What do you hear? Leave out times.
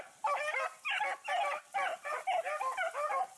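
A pack of beagles baying on a rabbit's scent.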